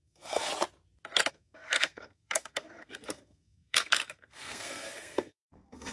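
Small plastic toy food pieces clicking and tapping as they are set onto the plastic shelves and door of a miniature toy fridge, in a string of separate sharp clicks. A short rustling noise runs for about a second near the end.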